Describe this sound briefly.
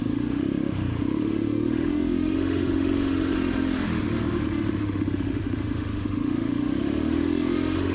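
KTM supermoto motorcycle engine running close up under the rider, pulling along slowly through traffic.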